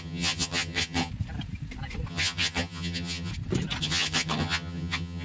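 Sharp, irregular clicks and knocks of hard plastic chair parts being pressed and fitted together by hand and tool during office chair assembly, several a second, over a steady low rumble.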